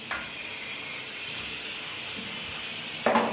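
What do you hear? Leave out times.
Water spraying from a hand-held shower head into a bathtub: a steady hiss.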